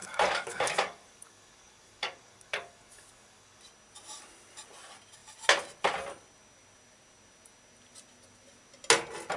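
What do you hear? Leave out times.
Slotted metal serving spoon clinking and scraping against a metal cooking pot as stew is spooned out, in several separate bursts of clinks and scrapes.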